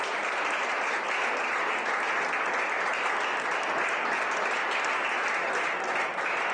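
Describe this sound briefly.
A small crowd of people clapping their hands in steady, continuous applause.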